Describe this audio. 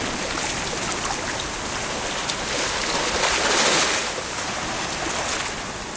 1. waves, close recording, beach, portugal
A very close recording of waves coming to the beach. I did it to get more details on the small differenc sounds waves are producing.